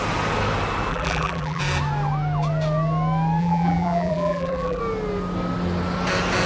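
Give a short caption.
Fire truck siren wailing, its pitch gliding up and down, over a steady low engine hum.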